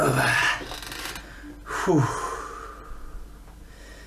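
A man making wordless vocal sounds: a groan about a second long at the start, then a short sound that falls steeply in pitch about two seconds in.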